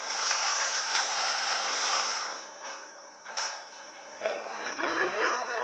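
Filter media poured from a sack into a fibreglass filter vessel: a rushing hiss for about two and a half seconds, a single click, then a second, duller spell of pouring about four and a half seconds in.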